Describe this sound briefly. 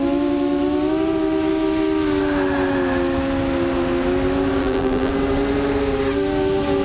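Drone's electric motors and propellers whining steadily, the pitch rising and falling with the throttle.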